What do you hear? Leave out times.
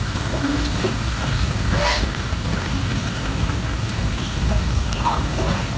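Poultry honking off and on.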